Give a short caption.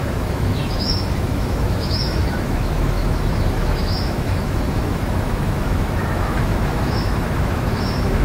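Eurasian tree sparrow giving short single chirps at irregular intervals, about eight in all, over a steady low background rumble.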